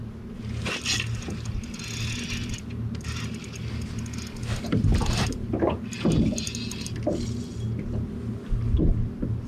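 Fishing tackle being handled on a boat deck: short mechanical clicks and rattles from the reel and gear, with a few low knocks on the deck, over a steady low hum.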